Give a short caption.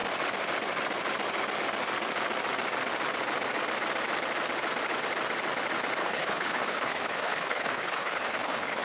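Fiber laser engraver marking a steel Glock 19 slide: a steady, rapid crackling hiss as the beam ablates the metal, unbroken throughout.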